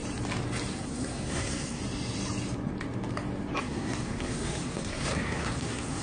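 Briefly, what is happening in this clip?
Air being sucked out of a zip-top plastic bag through a drinking straw by mouth: a hiss that swells and fades over several long draws, with light crinkling of the plastic. A steady low hum runs underneath.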